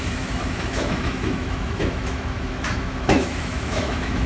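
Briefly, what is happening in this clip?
Ae 6/6 electric locomotive creeping up to a passenger coach, its electrical equipment humming steadily.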